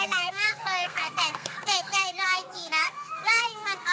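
Young children talking in high-pitched voices, quick and continuous.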